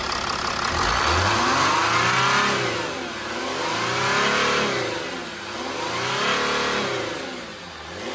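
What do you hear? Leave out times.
Mercedes ML 280 CDI's 3.0 V6 diesel running at idle.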